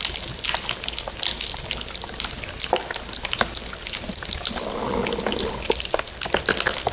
Sound effects > Objects / House appliances
Ice Cubes Melting in Plastic Cup - Contact Mic
Recorded with a Metal Marshmallow Roaster + Morsel contact mic into a Tascam X6 Portacapture. I stuck the mic onto a plastic cup of warm water with a handful of ice cubes melting in it and cranked the gain way up to where even lightly touching the cup could make it clip. Processed with Ableton Live and RX 11 to help it sound a bit cleaner and normalize the volume.